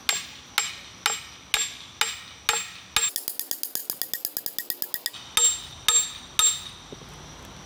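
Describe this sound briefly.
A sledgehammer's new wooden handle struck down end-first on a wooden board again and again to seat the head.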